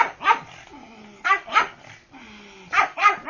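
Pug barking in short, sharp runs: three barks at the start, two about one and a half seconds in, and four more about three seconds in.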